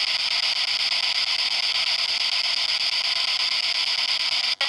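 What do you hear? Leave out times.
Spirit box sweeping through radio stations.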